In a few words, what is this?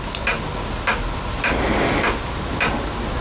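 clock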